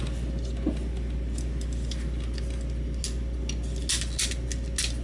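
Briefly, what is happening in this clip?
Hard plastic clicks and taps from a Transformers Astrotrain action figure being handled, its joints and panels moved into place: scattered sharp clicks.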